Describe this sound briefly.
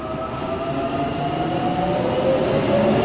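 Electric commuter train pulling out of the platform.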